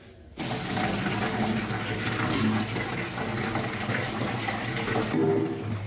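Tap water running hard onto a tray held under it in a kitchen sink while it is scrubbed with a sponge, starting suddenly about half a second in. A sharp knock, the tray striking the sink, comes a little before the end.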